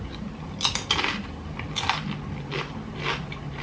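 Close-up crunching of a tortilla chip being bitten and chewed: a couple of sharp crunches about a second in, then softer chewing crunches about every half second.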